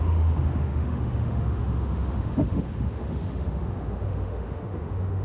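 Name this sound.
wind noise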